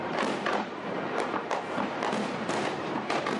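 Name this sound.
fireworks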